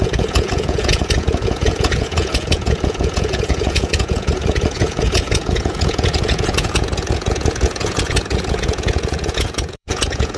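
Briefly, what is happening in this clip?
Small single-cylinder air-cooled stationary engine running steadily with a fast, even beat.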